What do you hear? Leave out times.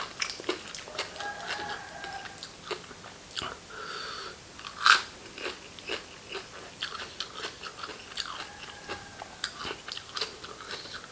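Close-miked chewing: a man crunching mouthfuls of food, with many crisp, irregular bites and crunches.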